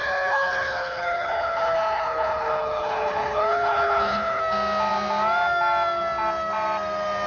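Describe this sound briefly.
Fire engine sirens wailing as the trucks pass, several at once.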